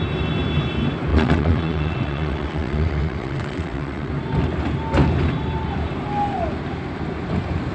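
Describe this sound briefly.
Steady road and engine noise heard from inside a moving vehicle in city traffic. Vehicle horns toot.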